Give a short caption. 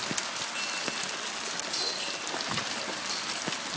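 Hailstones falling and striking the ground and plants all around: a steady hiss of many small ticks.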